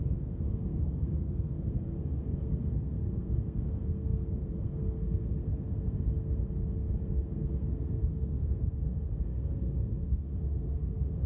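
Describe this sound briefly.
Embraer 175's twin GE CF34 turbofan engines at takeoff thrust, heard from inside the cabin: a steady engine drone over a heavy rumble from the runway during the takeoff roll.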